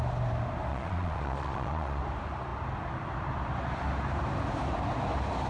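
Steady outdoor background noise: a continuous low rumble with a light hiss above it, and no distinct events.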